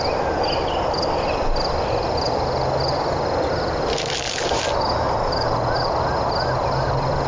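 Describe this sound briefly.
Night-time outdoor ambience.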